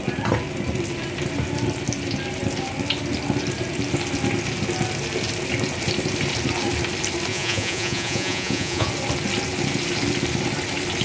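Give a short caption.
Flour-coated chicken pieces deep-frying in hot oil in a wok.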